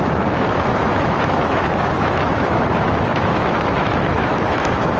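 Steady wind rushing over the microphone of a moving car, mixed with road and engine noise.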